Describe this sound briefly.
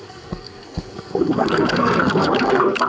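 Scuba diver breathing through a regulator, heard underwater.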